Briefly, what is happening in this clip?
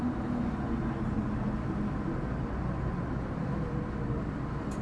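Onboard running noise of an MTR Metro-Cammell EMU motor car: steady wheel-on-rail rumble with traction motor tones falling in pitch as the train slows.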